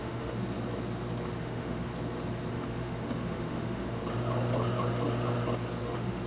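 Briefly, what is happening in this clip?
Small metal lathe running at slow speed with a steady motor hum while a narrow parting blade cuts into the turning metal disk. The harsher cutting noise comes and goes.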